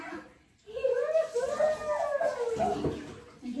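Water being poured and splashing over a child taking a cold shower. About a second in, the child lets out one long wordless cry whose pitch rises and then falls.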